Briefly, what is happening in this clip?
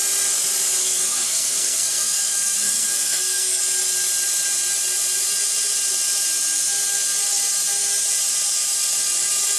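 Spindle of a small CNC router, rated 1.5 kW at 24,000 rpm, running steadily while its bit carves a relief pattern into a fibreboard panel: a loud hiss with a steady whine whose pitch wavers slightly as it cuts.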